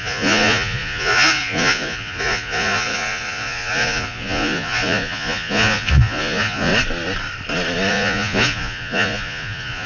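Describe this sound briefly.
Dirt bike engine revving up and down as the rider rides a rough trail, with a few sharp knocks.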